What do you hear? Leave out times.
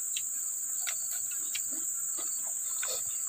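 Steady, high-pitched chorus of insects, crickets or similar, running unbroken, with scattered faint ticks.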